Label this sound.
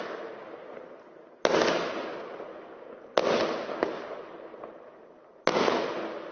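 fireworks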